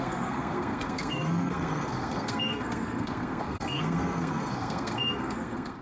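Chevelle's LS3 V8 running in a car wash bay, its pitch rising and falling briefly twice, with a short high beep repeating about every second and a half.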